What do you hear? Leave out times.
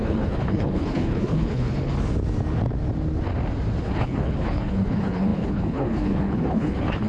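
Kawasaki STX160 jet ski running under way, its engine drone buried in heavy wind buffeting on the microphone, with the hull slapping through choppy water.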